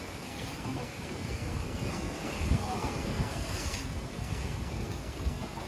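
Wind buffeting the microphone over the wash of sea waves against the rocks, a steady rumbling hiss.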